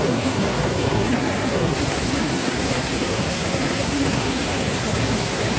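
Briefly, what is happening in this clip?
Water rushing steadily over the rocks of a waterfall and its rocky cascades, a constant even roar of whitewater.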